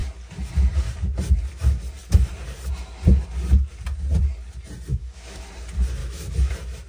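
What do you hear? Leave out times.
Irregular knocks, clicks and rubbing as the plastic sink drain trap and pop-up parts are handled and worked with pliers.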